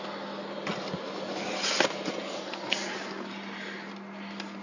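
VHS tape cases being handled: a few light knocks and rustles, about a second apart, over a steady low hum.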